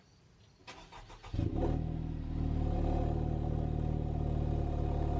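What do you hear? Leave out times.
Honda Civic Type R (FK8) engine and exhaust.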